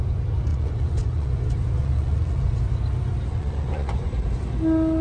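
Steady low rumble of a large dump truck's diesel engine and road noise, heard from inside the cab while cruising at highway speed. Near the end a single steady tone starts and holds for over a second.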